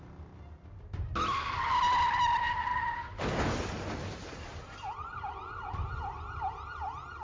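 Tyres screech in a skid for about two seconds, ending in a crash about three seconds in. An ambulance siren then starts, sweeping quickly up and down over and over.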